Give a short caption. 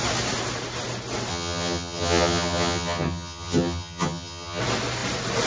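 Plastic shopping bag rustling and crinkling as it is handled and rummaged through, with a few sharp knocks.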